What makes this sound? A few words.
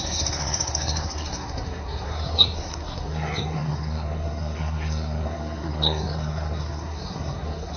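birds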